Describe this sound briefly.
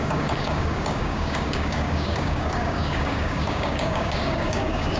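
Fulvous-breasted woodpecker pecking at dead wood, its bill striking the trunk in a run of irregular taps.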